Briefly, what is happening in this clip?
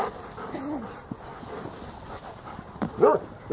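A dog barking.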